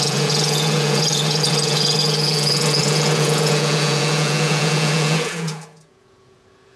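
Boxford metal lathe running under cut, a form tool machining a cable channel into the face of a small metal part: a steady motor hum with a higher scraping cutting noise over it. The lathe is switched off about five and a half seconds in and the sound stops.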